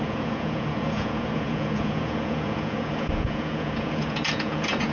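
Steady low mechanical hum, with two sharp clicks close together near the end from a gloved hand handling the clamp on an exhaust pipe slip joint.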